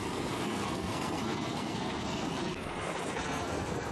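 Turbulent canal water rushing and churning, a steady loud roar, with wind buffeting the microphone.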